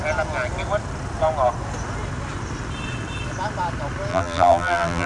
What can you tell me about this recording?
Speech > Solo speech
Huýt Sao 25 Ngàn, 25 Ngàn Ký Huýt Bao Ngọt
Man sell orange fruit say 'Huýt sao 25 ngàn, 25 ngàn ký huýt, bao ngọt'. Record use iPhone 7 Plus smart phone 2025.12.23 16:56.
business, fruit, male, man, orange, sell, viet, voice